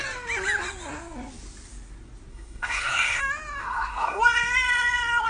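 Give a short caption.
A tabby cat gives two long, drawn-out yowling meows while a hand scratches its back: the first falls in pitch.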